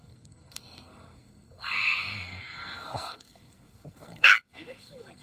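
Bulldog vocalizing: a drawn-out raspy sound about one and a half seconds in, then one short, loud bark near four and a half seconds in.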